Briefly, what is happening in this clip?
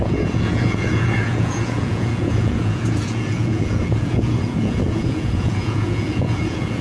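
A bus's engine runs steadily, heard from the rear seat inside the bus, with a constant hum and cabin rattle.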